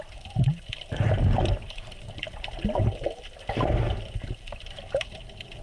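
Water sloshing and gurgling, heard from just under the surface, with bubbles. A sharp click comes at the start, and the sound swells louder twice, about two seconds apart.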